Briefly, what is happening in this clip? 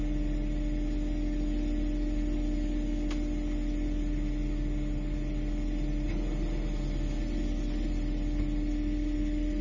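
Steady mechanical hum of a fishing boat's machinery running, one strong even tone over a low drone.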